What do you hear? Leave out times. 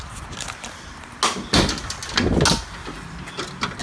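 Ford Transit cargo van's metal doors and door hardware banging and clunking.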